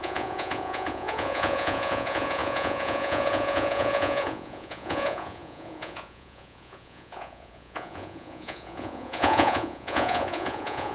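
Brother domestic sewing machine running, its motor whining steadily as the needle stitches through fabric. It stops about four and a half seconds in and starts again near the end.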